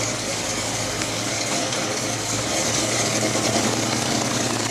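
1968 Chevrolet Chevelle SS 396's big-block V8 running at low speed as the car rolls slowly past, a steady, lumpy exhaust note that grows a little louder about three seconds in.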